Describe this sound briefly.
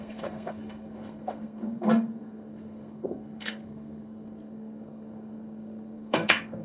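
Snooker break-off.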